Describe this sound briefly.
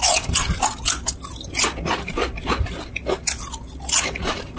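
Close-up crisp crunching and chewing of thin potato chips and sweet potato sticks, many quick crunches.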